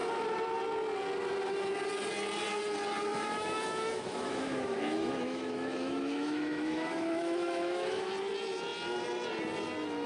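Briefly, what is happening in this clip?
A pack of winged 600cc micro sprint cars racing on a dirt oval, several high-revving motorcycle-derived engines heard at once. Their pitch keeps rising and falling as the cars accelerate down the straights and lift for the turns.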